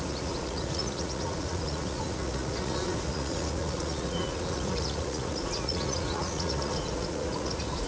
Soundscapes > Nature
la vilaine summer meadow pm3
Large Meadow in a sunny summer afternoon in a swarmy field, near the river "La vilaine". Insects as flies and orthoptera, birds are (according to Merlin): wood pigeon, turkish turtle, goldfinch, zitting cisticola, ...), a small shepp's bell and other discreet presence. Rich and lively ambiance.
afternoon, ambiance, ambience, biophonic, birds, britany, countryside, europe, field, field-recording, france, insects, meadow, nature, orthoptera, summer